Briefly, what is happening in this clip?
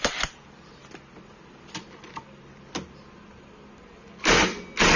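DeWalt cordless impact wrench hammering on a scooter's magneto flywheel nut through a 17 mm socket, breaking the nut loose.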